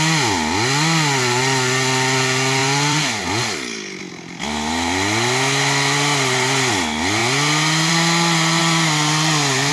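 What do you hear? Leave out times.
Stihl MS440 two-stroke chainsaw revved hard in long bursts, its pitch dropping and climbing back quickly each time the throttle is let off and squeezed again.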